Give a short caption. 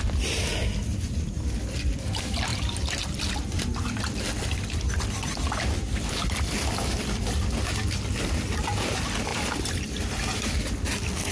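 Dogs eating wet food from a bowl: irregular wet lapping and smacking with small clicks, over camera-handling rumble.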